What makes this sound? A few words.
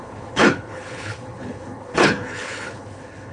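barbell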